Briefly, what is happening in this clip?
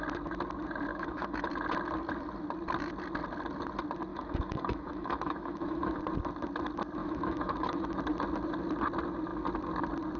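Engine and road noise of a vehicle driving: a steady hum with frequent small clicks and rattles.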